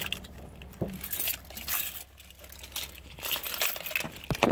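Irregular clinks and rattles with handling noise inside a vehicle cab, over a faint low steady hum.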